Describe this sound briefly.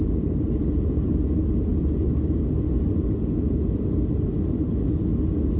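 Steady low drone inside the cabin of a Boeing 737-800 in the climb after takeoff: the CFM56-7B turbofans and the airflow past the fuselage, heard through the cabin wall.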